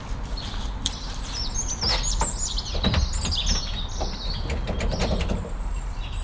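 Small birds calling with short high chirps over a steady low background rumble, with a few faint clicks; the van's engine is silent.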